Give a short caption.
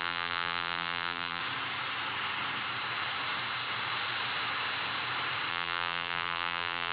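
Corded electric drill with a 4 mm Bosch multi construction bit boring through a cast iron bath. It gives a few short trigger bursts.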